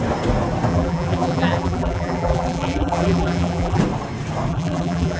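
Airport terminal hall ambience: indistinct voices of people milling about over a steady low rumble, with one sharp click about three and a half seconds in.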